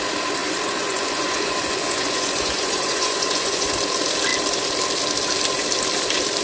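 Grated garlic frying in a little oil in a pressure cooker pot over low-to-medium heat: a faint, even sizzle that slowly grows louder as the oil heats.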